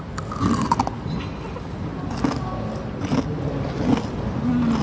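Kohakutou, a crystallised Japanese sugar-jelly candy with a crisp sugar crust, bitten and chewed right at a binaural dummy-head microphone's ear: a quick cluster of crunchy crackles about half a second in, then scattered crunches every second or so.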